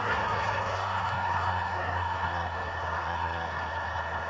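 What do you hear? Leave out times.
Vehicle engine running on the move, with wind and road noise.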